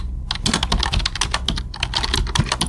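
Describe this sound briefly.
Computer keyboard typing.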